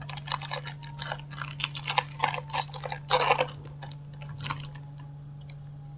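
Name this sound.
foil wrapper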